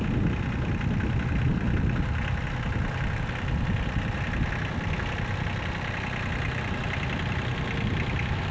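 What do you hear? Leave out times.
Kubota compact tractor's engine running steadily under load as it pulls a middle buster through the soil to open a planting furrow. For the first two-thirds, wind buffets the microphone with a low, gusty rumble.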